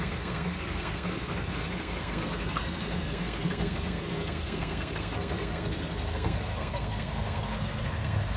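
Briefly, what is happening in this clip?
Flour-mill grain-cleaning machinery running steadily: a continuous low hum with an even hiss of grain and air over it.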